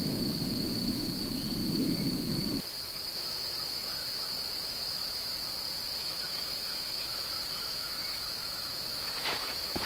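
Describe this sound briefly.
Steady high-pitched drone of an insect chorus in woodland.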